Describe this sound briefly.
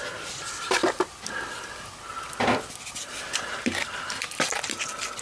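A trowel scraping and clicking against wet mortar as it is pressed and smoothed into the gap beside a window frame: a string of sharp clicks and short scrapes.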